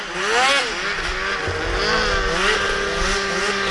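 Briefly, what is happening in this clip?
Snowmobile engines revving.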